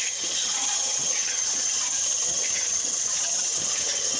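WWII-era ammunition-making machine running, its mechanism clattering steadily.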